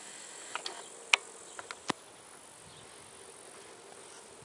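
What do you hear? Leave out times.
Insects chirring steadily at a high pitch in a summer field.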